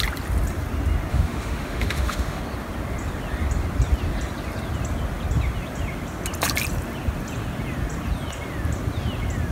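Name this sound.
water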